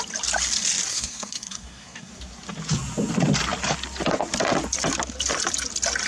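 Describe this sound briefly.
Water sloshing and splashing in an aluminium cooking pot as it is rinsed by hand, among sharp clicks and knocks as a butane canister is fitted into a portable cassette gas stove.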